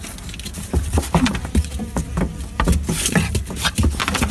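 Puppy moving about on a straw-strewn floor: an irregular patter of small scratches, rustles and soft knocks, with a couple of brief low grunting sounds.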